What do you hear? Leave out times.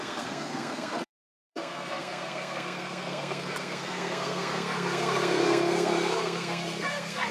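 A motor vehicle passing by.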